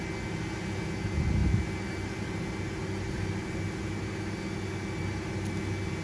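Steady low background hum with a few constant tones running under it, and a soft low thump about a second in.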